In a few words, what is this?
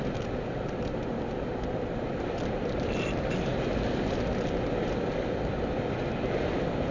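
car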